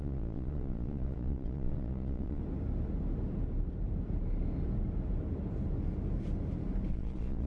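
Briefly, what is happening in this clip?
Steady road and tyre rumble with engine hum inside a moving car's cabin.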